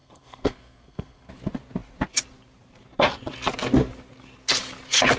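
Trading cards being handled: a few light ticks and taps, then two stretches of cards sliding and rustling against each other in the second half.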